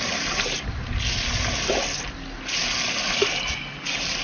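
Water trickling and sloshing, with a steady low rumble underneath.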